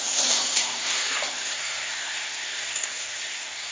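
A steel spoon gently stirring sugar-coated small gooseberries (amla) in a stainless steel pan over a low gas flame, as the sugar starts to melt. It makes a soft gritty scraping, busiest in the first second and a half, then settles to a faint steady hiss with one small click near the end.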